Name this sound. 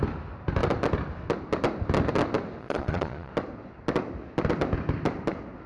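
fireworks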